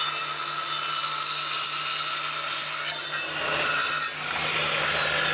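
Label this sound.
circular saw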